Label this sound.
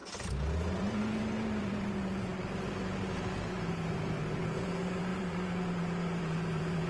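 tractor engine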